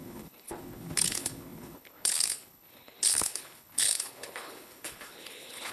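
Ratchet wrench clicking in about four short bursts as bolts are undone on a throttle body.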